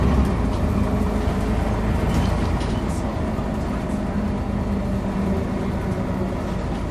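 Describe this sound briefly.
Scania OmniCity CN94UB bus heard from inside the passenger saloon while driving.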